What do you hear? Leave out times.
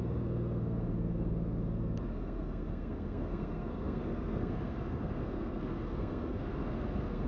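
Vehicle engine idling, a steady low hum.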